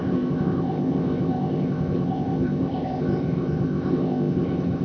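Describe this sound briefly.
Boeing 767-300ER jet engines heard inside the cabin at climb power after takeoff: a steady rush with a steady multi-tone whine over it.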